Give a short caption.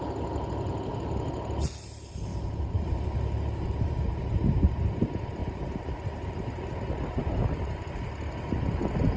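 Semi truck's diesel engine idling steadily.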